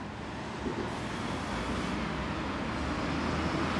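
Street traffic: a motor vehicle's engine and tyre noise, growing steadily louder as it draws nearer.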